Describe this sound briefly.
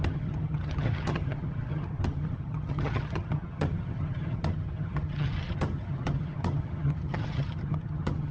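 Fireworks display with many aerial shells bursting in a dense, continuous barrage.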